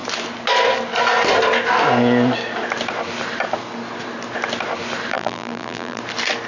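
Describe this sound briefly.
Metal tools and a crushed battery cell handled on a steel anvil and workbench.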